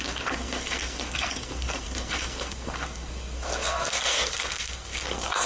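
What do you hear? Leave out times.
Close-miked eating sounds: wet chewing and lip smacks of spicy rose braised chicken with soft noodles, with chopsticks clicking now and then.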